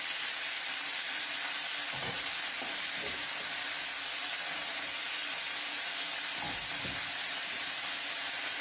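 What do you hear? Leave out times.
Thin pork slices sizzling steadily in hot oil in a frying pan, a constant high hiss. There are a few faint light knocks as the slices are handled and turned.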